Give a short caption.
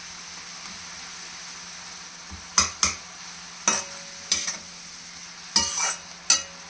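Chopped fenugreek and spinach leaves sizzling steadily in oil in a stainless steel kadhai, stirred with a perforated steel skimmer that scrapes and clinks against the pan about a dozen times in short bunches.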